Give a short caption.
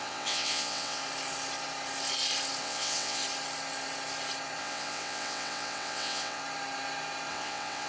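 Wood lathe running at a steady hum, with several short spells of hiss as a turning tool takes light passes across the spinning wooden bowl to smooth off a small knot.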